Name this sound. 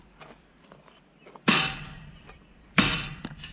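scrap junk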